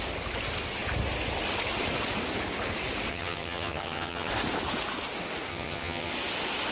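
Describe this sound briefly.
Small lake waves washing onto a sandy shore and breaking around rocks, with wind buffeting the microphone.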